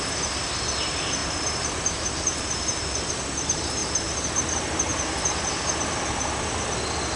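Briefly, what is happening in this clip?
Insects chirping steadily in a fast, high-pitched trill.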